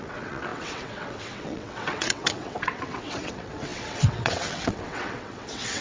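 Paper handling at a desk: the pages of a thick workbook rustling and being turned, with a few light taps and clicks, a soft thump a little after three and a half seconds in, and a page flipped over about five and a half seconds in.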